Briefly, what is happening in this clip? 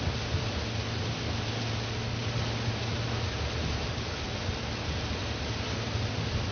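Heavy rain drumming on a car's roof and windscreen while driving, over a steady low drone from the engine and tyres.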